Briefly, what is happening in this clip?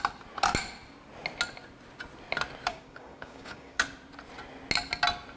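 Steel spanner clinking against the injector line nuts and fittings of a Ferguson 23C diesel engine as the lines are worked loose. It makes about a dozen irregular sharp metallic clicks, some ringing briefly.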